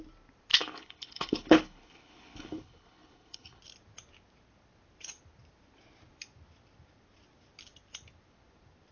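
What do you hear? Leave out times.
Small metal clicks and clinks of hand pliers gripping and bending wire into a hook eye.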